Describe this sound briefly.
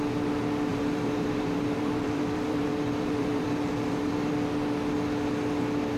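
A steady hum of two low tones over a constant hiss, unchanging.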